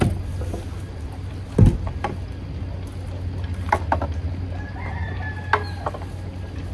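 Sharp wooden knocks and clunks as a board and a stepladder are handled, the loudest a single hard knock about one and a half seconds in. A rooster crows faintly in the background a little after four and a half seconds in.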